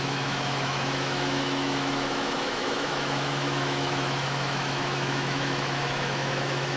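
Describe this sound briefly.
Vintage Hoover Caddy upright vacuum cleaner running steadily as it is pushed back and forth over carpet: a constant motor hum over a rush of air. The hum wavers briefly a few times.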